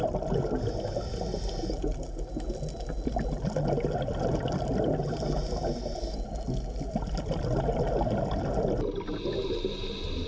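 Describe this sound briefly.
Underwater sound heard through a camera housing: a dense crackling, gurgling water rumble.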